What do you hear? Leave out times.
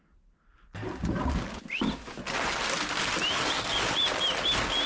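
A cardboard box being handled and cut open with a meat cleaver: rustling, scraping and knocking, with scattered short rising squeaks.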